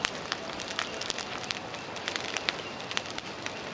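Dry palm fronds burning in an open fire, crackling with irregular sharp pops over a steady rushing hiss.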